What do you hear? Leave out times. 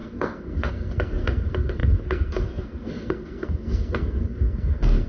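A small screwdriver working screws out of the bottom panel of a Dell Latitude 7404 Rugged laptop: irregular light clicks and ticks as the bit turns in the screws and the hands work on the case.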